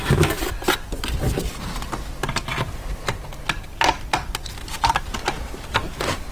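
Irregular clicks, taps and knocks of a metal-cased engine ECU and its multi-pin wiring plug being handled and pushed together, with a few louder clacks, the loudest about three-quarters of the way through and near the end.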